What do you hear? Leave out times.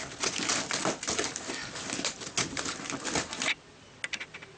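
Packaging crinkling and rustling as it is handled.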